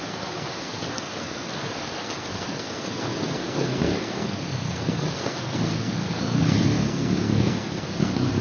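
Shallow stream rushing steadily over rocks, with low, irregular sloshing from about four seconds in as a woven plastic sack is dunked and swished in the water.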